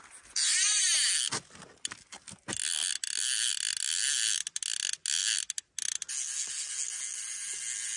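Fly reel's click-and-pawl ratcheting loudly in three long stretches while a big trout is being played on the line.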